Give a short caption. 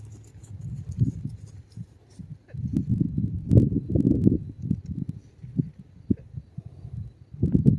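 Dull, irregular thuds of a horse's hooves on grass as it canters loose around a pen.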